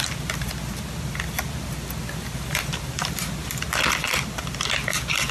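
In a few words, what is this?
plastic bag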